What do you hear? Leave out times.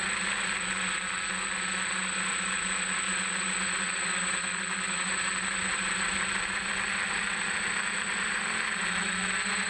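F550 hexacopter's brushless motors and propellers running steadily in flight, heard from a camera mounted on the frame: a constant buzzing whine whose pitch shifts slightly now and then.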